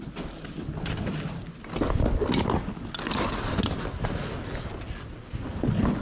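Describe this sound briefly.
Footsteps and shoe scuffs on the stony floor of a mine tunnel, with irregular scrapes and knocks as a person steps through a low brick opening.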